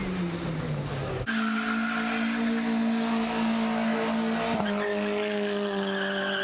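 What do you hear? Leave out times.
A car's engine revving hard with its tyres squealing as it spins donuts in tyre smoke.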